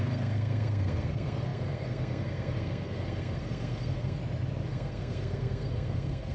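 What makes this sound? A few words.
motorcycle engine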